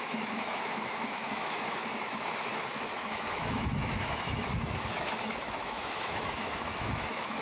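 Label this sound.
freight train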